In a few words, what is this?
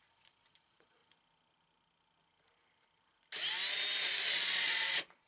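cordless drill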